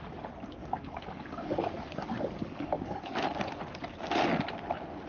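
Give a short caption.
Seawater sloshing and lapping against rocks and wooden decking, with irregular sharp knocks and splashes.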